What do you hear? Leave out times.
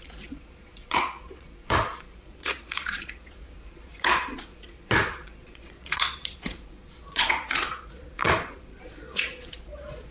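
Eggs being cracked one after another: a series of sharp, irregularly spaced taps and crunches of eggshells breaking.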